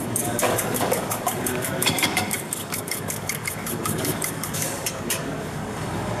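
A metal fork beating eggs in a stainless steel bowl: rapid, even clinks of the tines against the bowl, about six or seven a second, stopping about five and a half seconds in.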